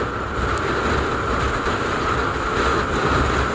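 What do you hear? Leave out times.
Bajaj Dominar 400's single-cylinder engine running steadily at cruising speed, heard from the bike itself and mixed with wind and tyre noise.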